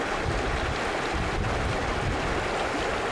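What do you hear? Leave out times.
Shallow creek water flowing over rocks, a steady rushing.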